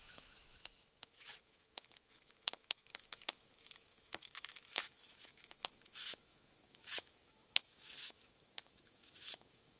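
An onion being peeled and cut with a knife on a wooden chopping stump: short, crisp tearing and crunching sounds and sharp clicks, coming irregularly.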